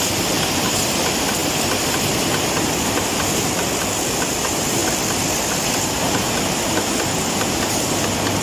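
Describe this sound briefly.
Screw-production machinery running steadily: a vibratory bowl feeder rattling a mass of steel screws.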